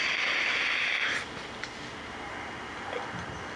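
Long draw on a Drop Solo rebuildable dripping atomizer: a steady hiss of air with the fused Clapton coil sizzling, which cuts off about a second in.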